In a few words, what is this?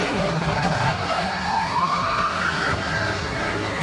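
race car engine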